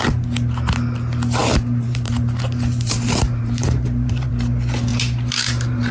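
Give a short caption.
Scissors snipping and paper rustling as a kraft-paper mailer sealed with washi tape is opened. Short scattered clicks and rustles come throughout.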